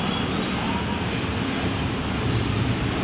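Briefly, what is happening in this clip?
Steady road traffic noise, a continuous even rumble, with a faint whine drifting in pitch.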